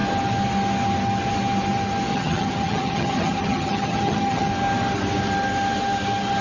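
Felder G480 edge banding machine running steadily, a constant high whine over a lower hum and a broad mechanical noise.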